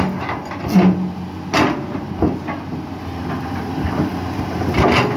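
CAT 320C excavator running on its swapped-in Mercedes 366 six-cylinder diesel, its steel bucket clanking against loose rocks as it lays a stone base. There are sharp knocks just at the start, about a second in, near two seconds and again near five seconds.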